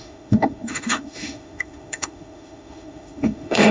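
Felt-tip marker writing on paper in a few short scratchy strokes, with a couple of light ticks. Near the end comes a louder rustling clatter as the paper or marker is handled.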